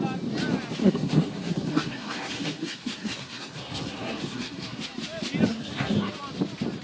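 Several voices calling out at once across a football pitch: youth players and coaches shouting during play, the calls overlapping and unintelligible.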